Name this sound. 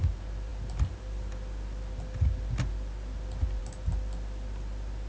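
computer mouse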